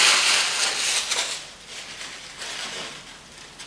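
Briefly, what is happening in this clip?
White tissue wrapping paper rustling and crinkling as a wrapped item is unwrapped by hand.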